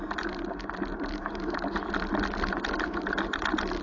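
Bicycle rattling over a bumpy dirt path: a fast, irregular run of clicks and knocks over a steady rolling rumble, densest about three and a half seconds in.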